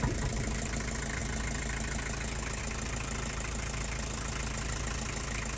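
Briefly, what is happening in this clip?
Mazda Bongo truck's 2.2-litre R2 four-cylinder diesel engine idling steadily.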